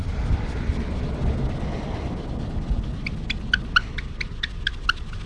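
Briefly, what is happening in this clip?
Cloth and fingertips squeaking on glossy car paint while a shallow scratch on the bonnet is hand-polished with 9800-grit liquid compound.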